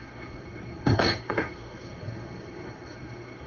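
Metal hand tools clinking against each other or the engine: two sharp clinks close together a little over half a second in, then a fainter third.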